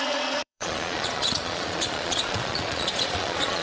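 Arena crowd noise with a steady held tone, broken off abruptly by an edit cut about two-thirds of a second in. After it comes live NBA game sound: a basketball dribbling on the hardwood court, short high squeaks of sneakers and a crowd murmur.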